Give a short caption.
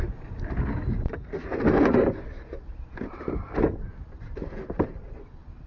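Hard plastic tool case being handled on wooden boards: a run of clicks and knocks from its latches and lid as it is opened.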